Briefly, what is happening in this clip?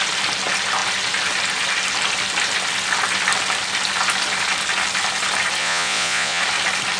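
Cornstarch-and-flour-coated chicken karaage deep-frying in a pot of hot oil: a steady, dense crackling sizzle full of fine pops. The heat has been turned up for the last stage of frying to crisp the coating.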